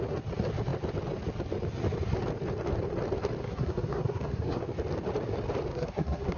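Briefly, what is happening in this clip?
Wind rushing over the microphone of a motorcycle cruising at steady speed, with a steady engine hum underneath.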